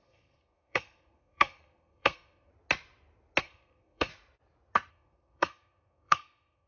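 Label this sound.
hammer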